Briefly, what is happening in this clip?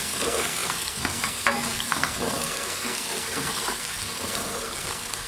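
Meat, onions, and grated ginger and garlic sizzling in hot oil in a stainless steel pot, stirred with a wooden spoon that scrapes and knocks against the pot a few times.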